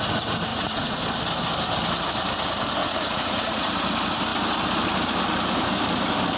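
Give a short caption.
Farm tractor's diesel engine running steadily while it drives a front-mounted reaper through standing wheat.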